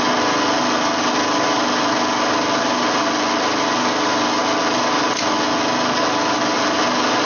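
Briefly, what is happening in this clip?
Drill press running steadily as it drills the corner holes through a plastic cover plate.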